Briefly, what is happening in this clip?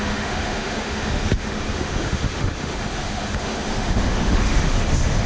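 Whine of a Nova Bus LFSe electric bus's TM4 traction motor, heard from inside the cabin.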